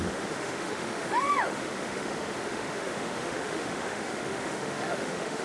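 Steady rushing of river rapids pouring over a rock ledge, with a brief rising-then-falling call about one and a half seconds in.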